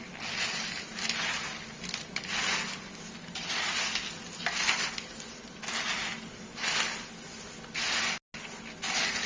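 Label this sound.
snack mixture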